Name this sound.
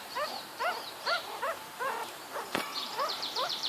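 meerkat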